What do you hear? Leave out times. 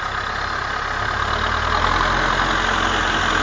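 Terex TLB 740S backhoe loader's diesel engine running under changing load, its pitch and level stepping up and down as the machine drives and works the front loader bucket.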